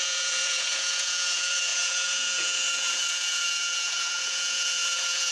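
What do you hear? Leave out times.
Motor-driven clear plastic model car engine running: a steady mechanical whir with a constant high-pitched hum.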